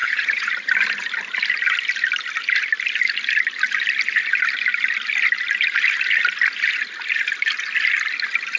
Sanquhar, UK - Waterway Ferrics Recording 004
Recorded with pair of Aquarian Audio H2a hydrophones and a Sound Devices Mixpre-3.
Scotland, United Kingdom